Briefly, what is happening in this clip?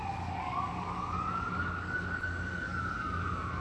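Siren wailing slowly.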